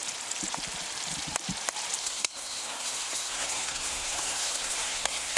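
Chopped tomatoes and onions sizzling in oil in a frying pan over a wood fire: a steady frying hiss with many small scattered pops.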